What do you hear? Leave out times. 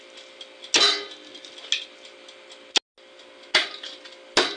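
Knife cutting through the crackling-crisp skin of a roasted pork belly on a wooden board: a series of sharp crunches and knocks of the blade, about seven in all.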